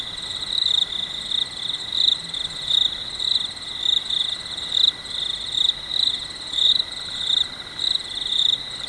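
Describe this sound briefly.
A phone number being dialed: about ten quick touch-tone keypad beeps.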